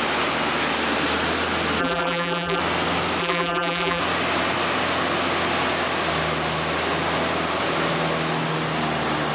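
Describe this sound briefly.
Cockpit noise of a Mudry CAP 10B in flight: its four-cylinder Lycoming engine and propeller drone steadily under heavy wind rush.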